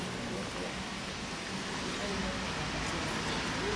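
Ambience of a covered shopping arcade: faint, indistinct voices of shoppers and vendors over a steady low rumble.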